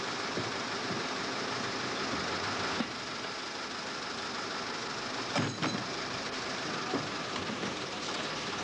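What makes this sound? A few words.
ambulance loading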